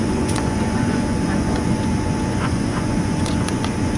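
Steady low rumble of a Boeing 767-300's engines and airframe heard from inside the cabin as it taxis, with a faint steady whine and a few light clicks.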